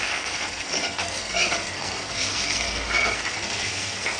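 Porotta flatbreads frying in oil on a hot metal griddle, sizzling steadily, with a few short scrapes and taps of a flat metal spatula against the griddle as they are turned over.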